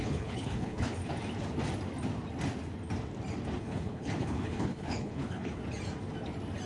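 Small amusement-park kiddie train with frog-shaped cars running on its track: a steady rattling rumble of wheels and couplings, with frequent irregular clicks and clacks and a steady hum underneath.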